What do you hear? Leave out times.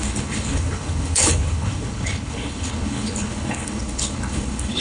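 Water running steadily.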